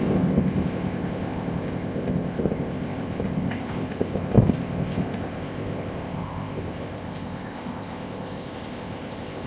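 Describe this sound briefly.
Inside an NJ Transit 2009 NABI 416.15 (40-SFW) bus: its Caterpillar C13 ACERT diesel running through a ZF Ecomat six-speed automatic.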